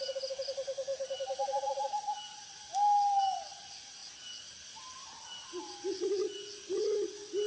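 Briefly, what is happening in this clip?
Owls calling over one another.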